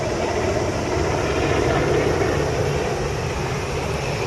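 A low-flying US military Sikorsky H-60-series helicopter passing over, its rotor and turbine noise steady, then easing off slightly in the second half as it moves away.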